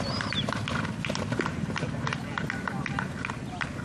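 Hoofbeats of a horse cantering on a dirt arena: a steady run of several footfalls a second.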